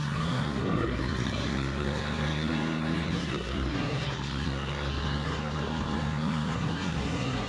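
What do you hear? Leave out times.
Small-displacement motorcycle and scooter engines at full throttle in a drag race launch. A steady high drone holds throughout.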